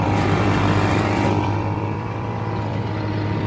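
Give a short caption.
1969 Ski-Doo Olympique's 320cc single-cylinder two-stroke engine running while the sled travels along a deep-snow trail.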